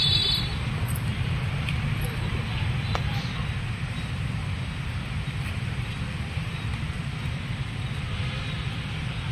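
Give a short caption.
Outdoor background noise: a steady low rumble.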